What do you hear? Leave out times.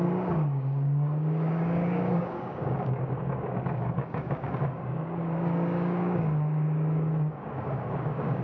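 Turbocharged BMW F30 engine, running a BM3 tune with an aftermarket AP Racing intake, accelerating hard as heard inside the cabin. The engine note climbs in pitch through the gears, dropping at each upshift.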